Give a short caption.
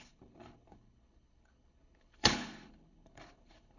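Thin clear plastic box of a Basilur Garden Stones tea tin being opened and handled: irregular crackles and clicks of the plastic flaps, with a few sharp knocks.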